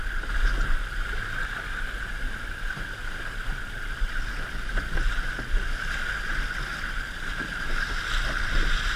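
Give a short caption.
Water rushing past an RS100 sailing dinghy's hull as it sails through chop, with wind buffeting the microphone.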